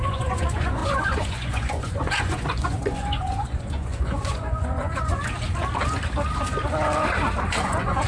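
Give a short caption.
A backyard flock of domestic hens clucking.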